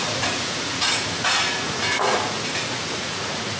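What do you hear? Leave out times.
Scallops sizzling on a hot flat steel griddle as liquid is squirted onto them from a squeeze bottle.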